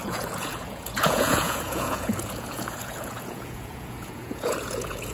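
River water splashing as a swimmer ducks under to do a flip, loudest about a second in, over a steady wash of moving water.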